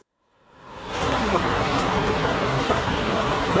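Steady rain falling, fading in after a brief silence about a second in.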